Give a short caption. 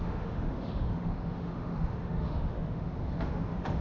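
Street ambience.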